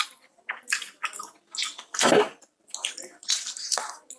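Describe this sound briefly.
Close-miked eating sounds: wet chewing and mouth smacks of rice with potato keema, mixed with the squish of rice being kneaded by bare fingers on the plate.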